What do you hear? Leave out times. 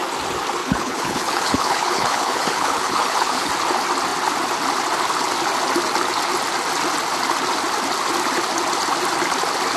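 Shallow rocky creek flowing steadily, water trickling and rushing over stones.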